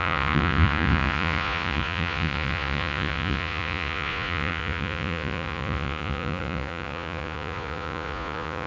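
Fendt 936 tractor and CLAAS Quadrant 5300 big square baler running steadily while baling straw, a continuous drone. It grows slightly fainter in the second half as the rig moves away.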